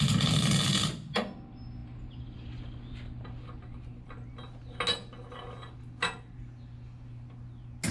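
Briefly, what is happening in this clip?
MIG welder arc crackling as beads are laid on steel, from a Miller-Matic 252.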